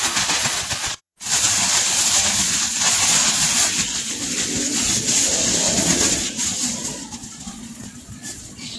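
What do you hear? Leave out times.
Plastic bag of cut potato strips and cornstarch being shaken hard: a fast, dense rustling and flapping of plastic.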